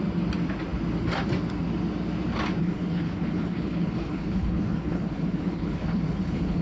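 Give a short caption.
JCB backhoe loader's diesel engine running steadily under work.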